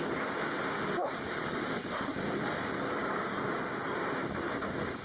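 A bucket of ice water pours and splashes over a seated person and onto the grass, against the steady fizzing hiss of a ground firework fountain burning close by. A short voice cry comes about a second in.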